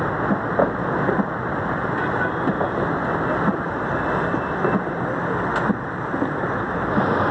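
Steady noise of road traffic on a busy city main road, with a few faint knocks scattered through it.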